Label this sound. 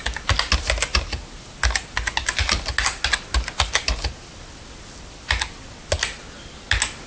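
clicking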